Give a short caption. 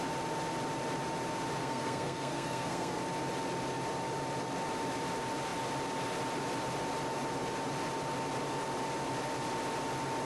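Piston engine and propeller of a light single-engine aircraft running steadily, heard loud from inside the cockpit, with a steady high whine running over the engine noise.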